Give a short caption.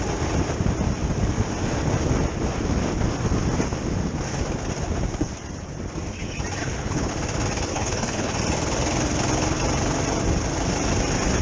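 Go-kart engine running hard, heard close up from on board the kart at speed.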